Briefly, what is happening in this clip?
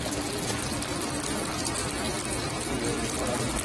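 Chicken pieces and shredded cabbage cooking in a frying pan with a steady, quiet hiss, and a few light clicks of a fork against the pan.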